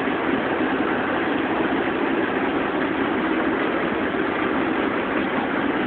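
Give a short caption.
Steady, featureless background hiss of a room.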